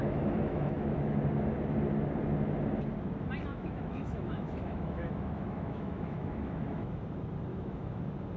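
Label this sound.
engine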